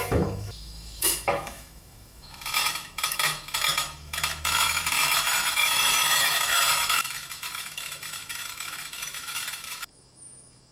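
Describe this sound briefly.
Metal-on-ceramic clunks and clinks as the cast-iron circular tile cutter is set on a glazed tile.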